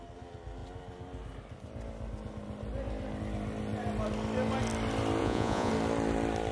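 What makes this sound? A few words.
vehicle engine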